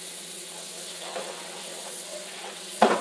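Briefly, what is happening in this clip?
Warm water running steadily from a kitchen tap into a sink, with a few knocks of kitchenware being handled.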